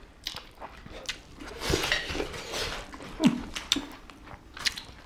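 Close-up eating sounds of chicken and rice eaten by hand: chewing and lip-smacking, with scattered short wet clicks.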